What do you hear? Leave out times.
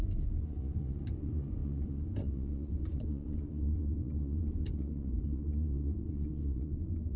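Steady low rumble of a car driving, road and engine noise heard from inside the cabin, with a few faint clicks.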